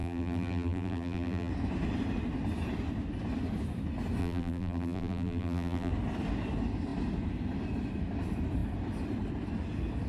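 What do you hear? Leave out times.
Double-stack intermodal container cars rolling past on the rails: a steady wheel rumble with clicking over the rail joints.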